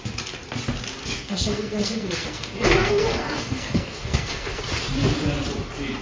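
Indistinct voices of people talking in a small room, with a few light knocks.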